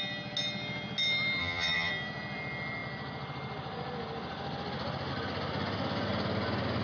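Small bell on a children's trackless party train rung four times, about every half second, each strike ringing on and the last one longest. After that the train's small engine runs steadily as it drives past.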